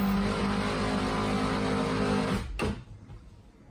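Electric drive motor of a power helm seat running as the seat travels along its track, a steady hum that stops about two and a half seconds in, followed by a click.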